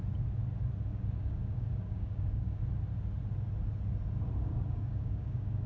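Steady low rumble of background noise, with faint rustling handling sounds near the end.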